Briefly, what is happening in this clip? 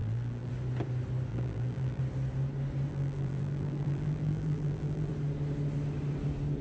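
Boat's outboard motor running under way.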